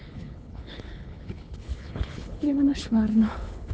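Footsteps rustling through dry fallen leaves on a forest trail, with a knock or two underfoot. A woman starts speaking about two and a half seconds in.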